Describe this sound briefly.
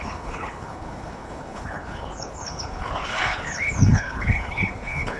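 Wild birds calling and singing: short, high chirps that sweep downward and repeat all the way through, with some louder calls between them. Now and then low thumps and rumbles, the loudest sounds, cut across them.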